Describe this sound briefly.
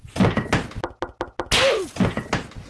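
A loud jumble of wooden thuds, knocks and clattering crashes, like lumber being thrown, striking and tumbling.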